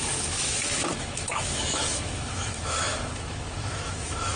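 Loaded coal train's hopper cars rolling past, heard from inside a vehicle cab: a steady low rumble, with a few short sharp knocks about a second in.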